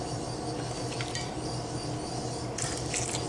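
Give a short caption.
Red wine poured from a bottle over a pork loin in an aluminium foil tray, faintly splashing and trickling.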